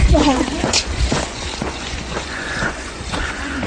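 A voice briefly at the start, then a faint outdoor background with a few soft knocks.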